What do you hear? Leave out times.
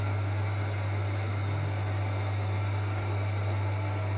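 Electric arm-type dough kneading machine running steadily, its motor giving a constant low hum under the churning of the mixer.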